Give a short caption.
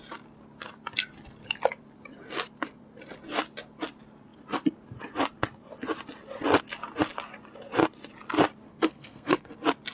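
Shaved ice bitten and chewed close to a lapel microphone: a continuous run of rapid, crisp crunches and crackles.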